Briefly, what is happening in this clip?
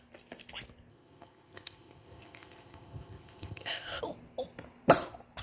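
A girl coughing and sputtering in a series of short, separate bursts.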